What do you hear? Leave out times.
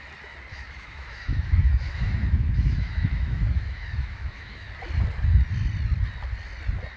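A flock of geese honking continuously in flight, many calls overlapping.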